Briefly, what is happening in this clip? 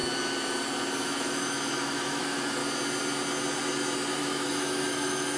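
Prolux CTX water-filtration vacuum's two-speed motor switched on at its low first speed, the quieter air-purification setting.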